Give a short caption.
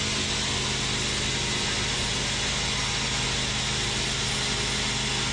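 Large sawmill band saw ripping a long teak log lengthwise: a steady machine hum with the continuous hiss of the blade cutting through the wood.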